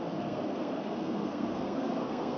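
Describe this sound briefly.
Steady rushing hiss of room background noise that grows slightly louder.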